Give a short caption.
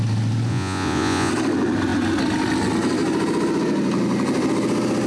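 Off-road rock buggy engine revving hard at full throttle in repeated surges, its pitch climbing and dropping again and again.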